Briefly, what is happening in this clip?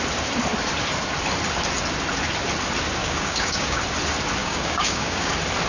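Heavy typhoon rain falling steadily, with now and then a sharper tick of a drop striking close by.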